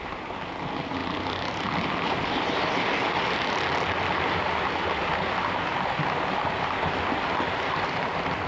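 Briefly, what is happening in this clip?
Model freight train running on model railway track close by, wheels rolling over the rails and points with a rumble and small clicks.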